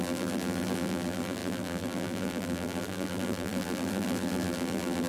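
Reeves 13HP steam traction engine running steadily, belted to a sawmill, with a fast, even exhaust beat and mechanical clatter.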